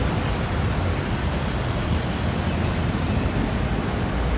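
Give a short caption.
Busy city road traffic: cars, jeepneys, buses and motorcycles driving past, a steady traffic noise.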